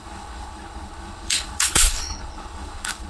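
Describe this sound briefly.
Clear plastic blister packaging being handled: light scattered clicks.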